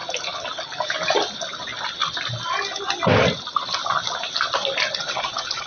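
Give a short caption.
Thick tomato-cashew curry simmering in an iron kadhai over a gas flame, its bubbles plopping and popping faintly and irregularly.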